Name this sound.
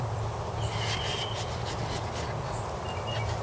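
bird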